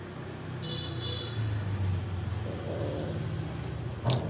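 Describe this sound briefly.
A kitten chewing shrimp shells.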